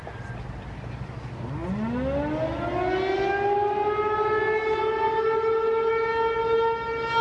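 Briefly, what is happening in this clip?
American Signal T-135 AC/DC rotating siren giving a short test blast.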